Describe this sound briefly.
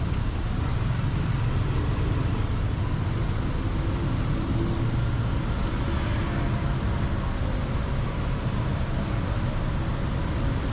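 City traffic heard from a moving motorbike: a steady low rumble of engine and road noise, with surrounding cars and buses.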